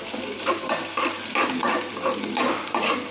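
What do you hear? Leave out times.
Chopped vegetables sizzling in oil in a frying pan while a spatula stirs them, clacking and scraping against the pan in quick runs of strokes over a steady hiss.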